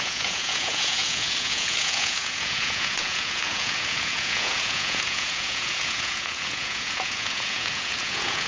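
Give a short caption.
Sirloin steak sizzling in a hot cast-iron skillet.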